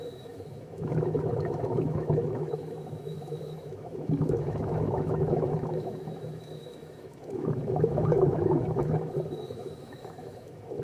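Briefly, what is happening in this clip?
Scuba diver breathing through a regulator underwater.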